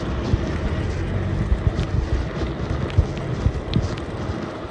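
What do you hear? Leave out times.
Bicycle being ridden: a steady rumble of tyres and wind on the microphone, with irregular clicks and knocks as the bike rattles over the path.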